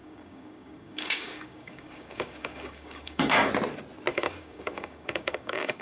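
Handling noise: sharp clicks and knocks with a brief rustling scrape in the middle, ending in a quick run of clicks, as the phone and objects on the table are picked up and moved.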